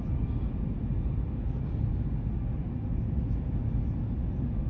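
Steady low rumble of a moving vehicle, even throughout with no distinct events.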